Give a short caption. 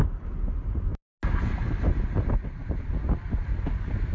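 Wind buffeting the phone's microphone along with road noise from a moving car, a loud steady rush with crackles.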